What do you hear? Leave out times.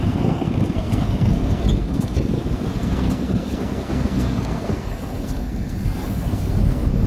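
Car driving, heard from inside the cabin: a steady low rumble of engine and road noise, with wind rushing over the microphone.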